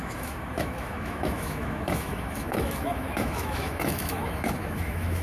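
Honor guards' boots stamping on stone pavement in a slow ceremonial march: eight sharp, evenly spaced steps about two-thirds of a second apart.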